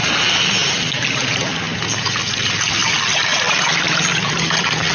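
Seawater splashing and trickling as a dog paddles and wades through shallow water, with small irregular splashy clicks over a low steady hum.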